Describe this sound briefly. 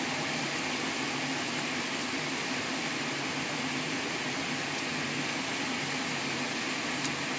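Torrential rain pouring down in a steady, dense hiss that never lets up, with a few sharp taps here and there.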